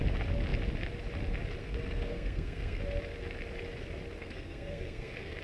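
Gravel crunching as someone moves along a gravel path, a steady crackle with scattered sharper ticks, over a low rumble of wind on the microphone.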